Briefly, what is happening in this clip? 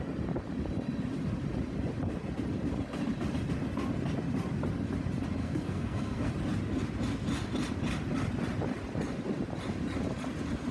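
Freight train of empty bulkhead flatcars rolling past: a steady rumble of steel wheels on the rails.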